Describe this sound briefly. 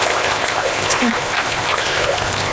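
Wind rumbling on the microphone over the sound of river water.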